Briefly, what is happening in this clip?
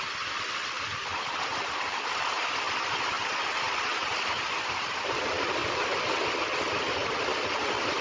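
Heavy rain falling steadily, with water running off an edge close by: a loud, even hiss with no break.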